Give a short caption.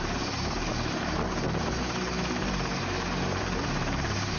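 Sikorsky S-70i Black Hawk helicopter running, its rotor and engine noise steady throughout.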